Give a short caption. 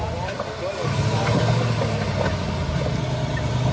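Lifted off-road Jeep on big tyres crawling up a rock trail, its engine running under load and revving up and down. The sound grows louder as the Jeep comes close.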